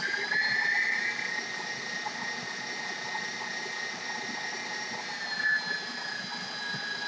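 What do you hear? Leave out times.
Stand mixer motor running on high while beating cookie dough.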